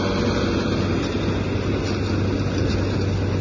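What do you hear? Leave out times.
Case International tractor's diesel engine running steadily as it pulls a Claas Rollant 46 round baler picking up grass for silage.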